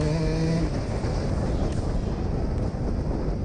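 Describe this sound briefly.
Dirt bike engine accelerating hard through the gears: the pitch climbs, drops at each upshift and climbs again, over and over, with the throttle rising and falling between pulls.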